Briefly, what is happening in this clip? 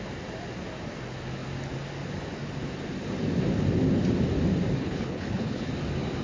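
Steady rain during a thunderstorm.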